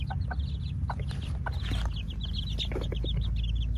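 Half-grown chicks peeping in a busy run of short, high cheeps, with a mother hen giving a few low clucks about three seconds in.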